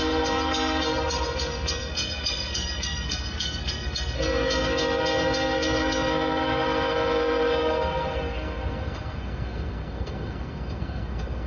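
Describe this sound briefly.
A diesel locomotive's air horn sounding three long blasts for a grade crossing.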